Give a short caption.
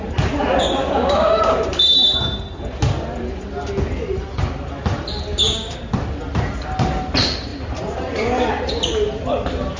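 A basketball dribbled on a painted concrete court, a series of sharp bounces with uneven spacing, echoing under a metal roof, over the chatter of onlookers.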